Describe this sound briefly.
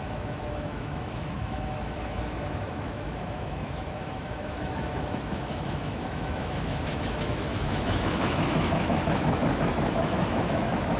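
Freight train of autorack cars rolling past: the steady rumble of steel wheels on the rails with a rhythmic clickety-clack.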